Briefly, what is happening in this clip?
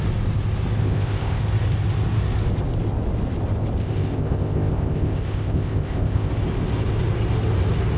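Heavy diesel machinery running steadily with a low hum.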